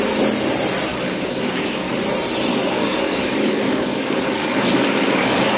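Steady rush of running water, as from a tap filling a plastic bucket, with a faint steady hum underneath.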